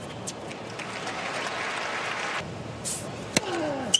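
Stadium crowd applauding, swelling and then cut off abruptly a little over halfway through. Near the end there is a sharp knock and a short falling squeak.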